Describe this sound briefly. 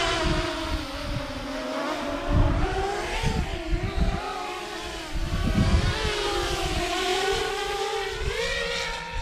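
A 10-inch FPV quadcopter with 900KV brushless motors is taking off, its propellers whining.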